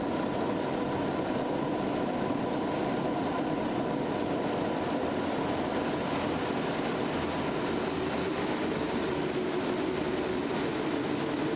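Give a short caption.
Cabin noise of a Piper Cheyenne IIIA's twin Pratt & Whitney PT6A turboprops on final approach and landing: a steady propeller and engine drone with airflow noise.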